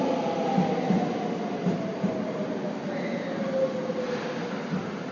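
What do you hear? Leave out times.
A limited express electric train passing at speed with rhythmic wheel clatter, which fades away.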